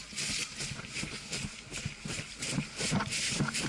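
Footsteps at a brisk walk, about two or three steps a second, each a short noisy scuff with a dull thump, mixed with clothing and gear rustling.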